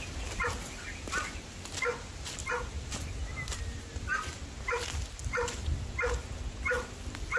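A dog barking over and over in a steady rhythm, about one bark every two-thirds of a second, with a short pause about halfway through.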